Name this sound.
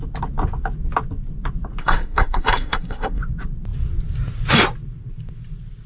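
door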